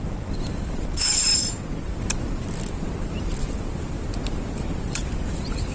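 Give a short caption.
Spinning reel being cranked on an ultralight fishing rod, its mechanism giving faint quick ticks.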